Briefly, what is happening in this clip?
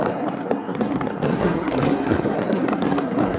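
Fireworks display.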